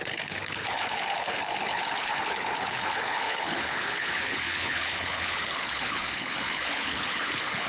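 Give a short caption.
Electric model trains running on the layout track: a steady whirring rumble of motors and wheels on rail.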